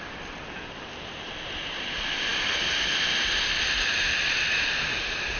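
Sea waves breaking and washing up a shingle beach: a hissing rush that swells from about two seconds in and eases off near the end.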